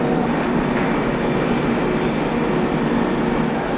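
Numerically controlled milling machine cutting a Mi-2 helicopter main rotor hub body under a spray of coolant: a steady machine noise with a few faint steady tones running through it.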